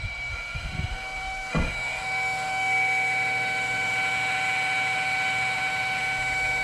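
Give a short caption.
A portable air compressor running steadily with a high whine.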